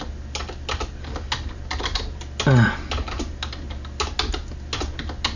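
Typing on a computer keyboard: irregular, quick key clicks, with a brief murmur of a voice about three seconds in.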